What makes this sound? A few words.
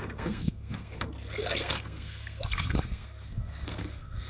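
boat splashing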